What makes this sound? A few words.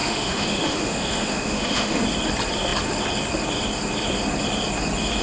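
insect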